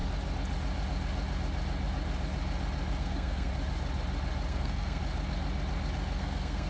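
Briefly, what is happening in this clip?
Heavy diesel earthmoving machinery running steadily.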